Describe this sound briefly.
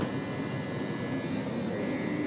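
Steady mechanical hum and rumble inside a Trenitalia train carriage.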